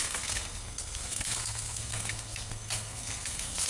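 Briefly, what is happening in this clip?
A cordless reciprocating saw with a long wood blade (DeWalt DCS380) cutting into a buckthorn trunk.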